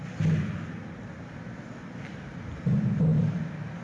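Two low, dull bumps from a giant panda cub and its mother scrambling about on the floor and over a round flat disc, one about half a second in and a longer one about three seconds in, over a steady low hum.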